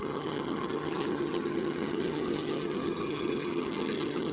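Electric motor and geared drivetrain of RC scale crawler trucks whirring steadily as they crawl through grass.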